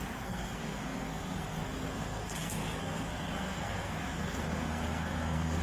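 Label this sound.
excavator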